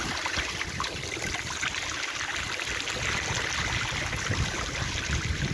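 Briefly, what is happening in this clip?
Floodwater running over a street, a steady rush of water.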